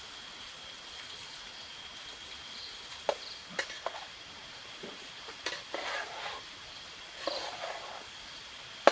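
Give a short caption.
Fried rice being stirred with a metal spatula in a metal pot over a wood fire.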